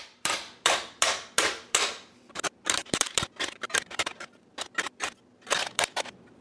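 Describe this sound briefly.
Hammer blows on a bronze disc held over a steel pipe coupling, dishing it into a convex shape. Each sharp strike rings briefly.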